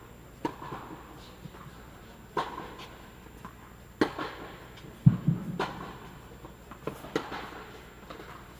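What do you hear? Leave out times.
Tennis rally on an indoor court: about ten sharp pops of the ball off rackets and off the court, irregularly spaced and echoing in the big dome.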